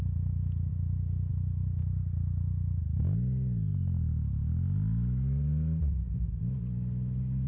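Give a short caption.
Yamaha Tracer 900 GT's three-cylinder engine through an Akrapovic exhaust, on a Woolich dyno tune, heard from the rider's seat while riding.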